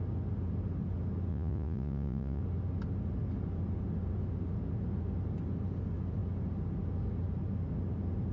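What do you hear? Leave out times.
Steady cabin noise of an Embraer 190 in flight: a deep, even rumble of its GE CF34-10E turbofans and the airflow past the fuselage, heard from a window seat over the wing, with a faint steady whine above it.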